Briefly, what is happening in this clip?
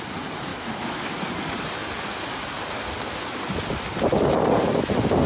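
Several swimmers sprinting front crawl.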